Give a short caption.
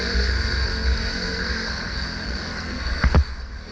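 Dirt bike engine running while the bike rides along a dirt trail, with a steady low rumble and changing engine pitch.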